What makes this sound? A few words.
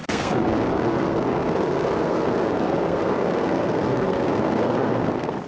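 wind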